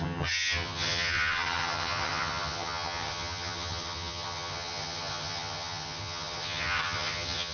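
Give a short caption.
Abrasive sanding sponge scrubbed rapidly back and forth over a bare steel keyboard backplate lying on concrete, scouring off residue after electrolytic rust removal.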